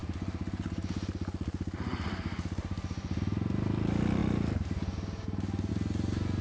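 Dirt bike engine running under throttle on a forest trail, firing pulses steady, pulling harder about four seconds in, easing briefly, then pulling again. Twigs and branches crackle against the bike along the way.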